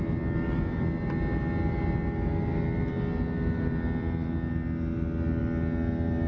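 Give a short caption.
Airbus A321 cabin noise.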